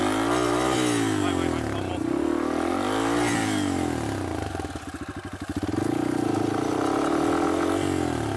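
Dirt bike engine revving up and down several times, dropping to low, chugging revs about five seconds in before rising again.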